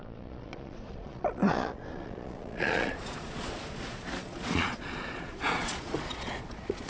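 A man's heavy, gasping breaths, about four of them, the first carrying a short falling groan, as he lies on the ground straining.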